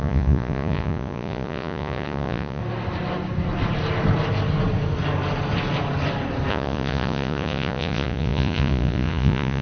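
ICP Savannah S ultralight's propeller engine running steadily as the plane taxis on the ground, a continuous drone without any run-up.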